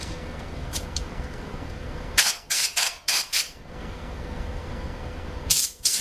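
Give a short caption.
Aerosol cutting oil spraying in short spurts.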